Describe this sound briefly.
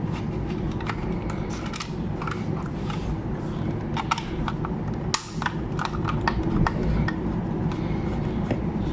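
Scattered plastic clicks, taps and scrapes as a Toyota Yaris driver's door power window switch is pried out of its plastic armrest bezel with a small screwdriver, over a steady low hum.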